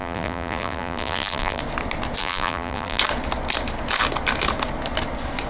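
Wrapper of a Star Wars Evolution trading card pack crinkling and tearing as the pack is opened, in a run of crackly bursts from about half a second in to about four and a half seconds in.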